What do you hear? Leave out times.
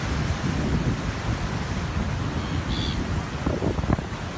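Sea surf washing and breaking, with wind buffeting the microphone in gusts.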